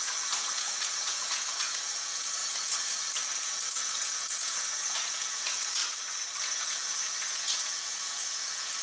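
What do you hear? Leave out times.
Bathroom sink tap running steadily as soapy hands are rubbed and rinsed under the stream.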